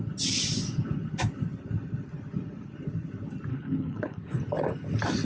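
Low steady hum of a train driver's cab, with a short hiss about half a second in and a few sharp clicks of keys being pressed on the cab's control panels.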